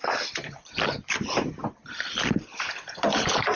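Irregular splashes and knocks of water at the boatside as a hooked tuna is hand-lined in on the leader, a scattered run of short, sudden sounds.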